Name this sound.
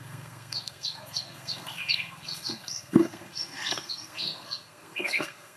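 spatula, birds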